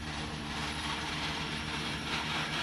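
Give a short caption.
Jet engines of a Delta Boeing 777 rolling along the runway.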